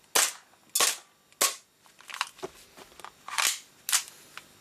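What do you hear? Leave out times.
KWA TT-33 gas blowback airsoft pistol firing shot after shot, each a sharp crack.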